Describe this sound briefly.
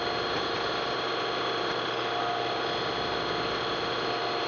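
Milling machine running with a keyway cutter cutting a slot into a steel rebar rifle barrel: a steady mechanical whine with several high tones over a low hum.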